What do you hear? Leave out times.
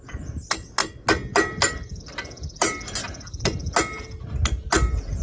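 Steel hammer tapping a steel spring clip around the rim of a loader's bucket coupler pivot bore, driving it into its seat. Quick light taps come in irregular clusters, each with a short metallic ring.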